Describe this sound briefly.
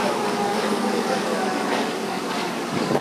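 A train's mechanical whine at the platform.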